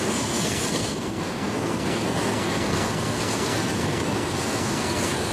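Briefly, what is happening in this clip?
Freight trains rolling past at close range: double-stack container cars and loaded coal hoppers, with steady wheel clatter over the rails and some wheel squeal.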